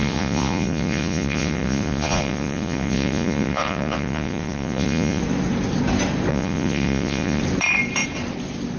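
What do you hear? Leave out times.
Kitchen tap running into a sink while ceramic mugs are rinsed.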